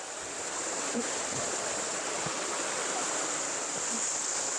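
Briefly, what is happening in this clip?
Mountain-stream waterfall pouring into a pool.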